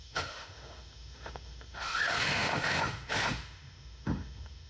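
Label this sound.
power drill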